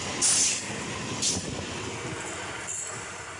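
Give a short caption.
Electric multiple-unit suburban local train running past at close range: a steady rumble and clatter of wheels on the rails.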